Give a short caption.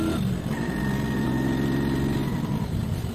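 Small scooter engine running while being ridden.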